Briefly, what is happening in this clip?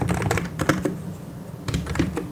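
Fast, continuous typing on a computer keyboard.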